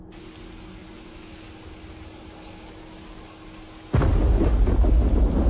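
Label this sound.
thunderstorm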